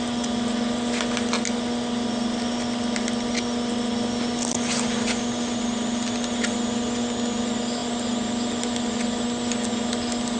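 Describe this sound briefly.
Steady electrical hum with several fixed tones, the lowest and loudest one low-pitched, broken by a few faint clicks.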